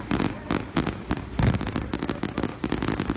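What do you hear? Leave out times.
Aerial fireworks bursting in a dense, unbroken barrage.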